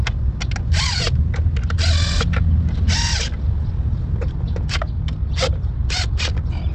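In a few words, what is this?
impact driver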